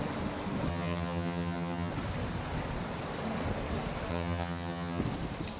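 Steady rush and slosh of choppy sea water.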